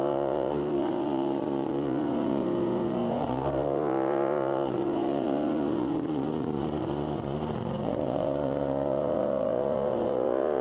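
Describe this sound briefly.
Ducati superbike's V-twin engine at racing speed, revving up through the gears with a sharp drop in pitch at each upshift. After a long pull it falls away, with quick rev blips on the downshifts.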